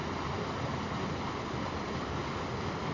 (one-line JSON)
{"title": "玉門關, 種瓜坑, Puli Township - sound of the river", "date": "2016-07-27 14:46:00", "description": "The sound of the river\nZoom H2n MS+XY +Spatial audio", "latitude": "23.96", "longitude": "120.89", "altitude": "420", "timezone": "Asia/Taipei"}